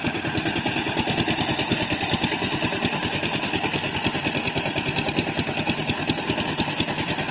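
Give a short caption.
Single-cylinder diesel engine of a two-wheel power tiller running steadily under load, a fast, even chugging, as its cage wheels drive it through flooded paddy mud.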